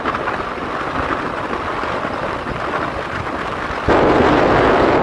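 Wind rushing over the microphone with the rumble of a moving vehicle on the road. It turns abruptly louder about four seconds in.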